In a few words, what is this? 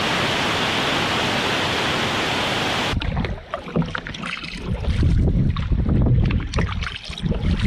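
canoe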